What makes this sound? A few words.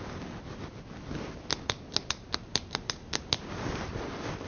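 pen click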